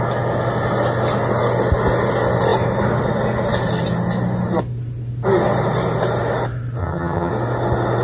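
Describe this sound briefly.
Steady low hum under a bed of rustling background noise.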